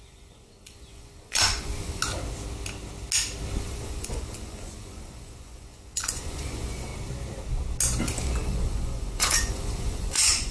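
Screwdriver tip and steel circlip clicking and scraping against an aluminium clutch release cover as the circlip is worked into its groove. Several sharp metallic clicks come at irregular intervals after a silent first second and a half, and the loudest comes near the end.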